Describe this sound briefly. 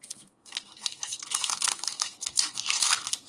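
A baseball card pack's wrapper being torn open and crinkled.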